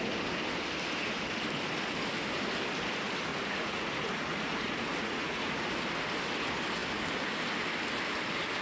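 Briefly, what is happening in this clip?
Steady rain falling hard, an even hiss.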